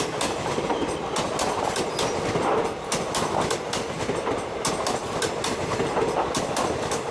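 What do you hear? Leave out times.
Passenger train coaches passing close by at speed: a steady rolling noise with a rapid clickety-clack of wheels over rail joints.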